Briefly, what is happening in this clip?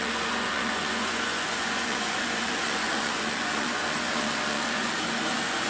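A belt-driven wheat flour mill (atta chakki) running, powered by a 20 HP three-phase electric motor fed from a solar inverter: a loud, steady hum and whir that holds even throughout.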